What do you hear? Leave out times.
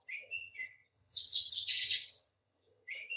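Caged Javan bush lark singing during its wing-fluttering display.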